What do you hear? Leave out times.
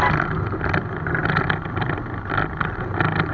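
Small 7¼ inch gauge miniature railway locomotive and train running along the track. A steady running noise with frequent irregular clicks and knocks.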